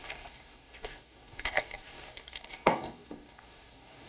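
A stainless steel travel mug handled and set down on a wooden pulpit: a few faint clinks, then a sharp knock about three seconds in.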